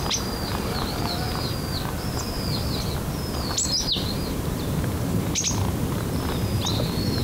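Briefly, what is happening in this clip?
Small birds chirping and calling, faint, with a few louder short calls among the steady run of chirps.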